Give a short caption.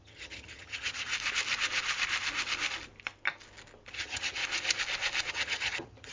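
Stiff hand brush scrubbing small carpet sweeper parts in soapy water, in bursts of rapid back-and-forth strokes with short pauses between them.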